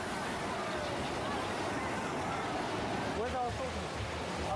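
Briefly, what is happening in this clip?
Steady rush of water in a log flume channel.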